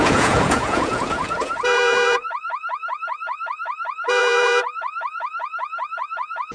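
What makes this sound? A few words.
car alarm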